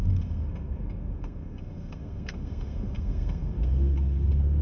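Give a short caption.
Car engine and tyre noise while driving at low speed, a steady low rumble.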